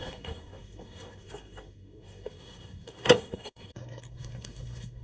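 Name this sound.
water dispenser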